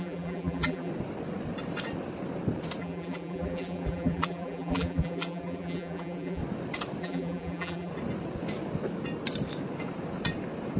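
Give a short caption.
Scattered sharp metal clicks and clinks of a socket wrench and extension on the flex plate bolts of a Corvair flat-six, over a steady background rush.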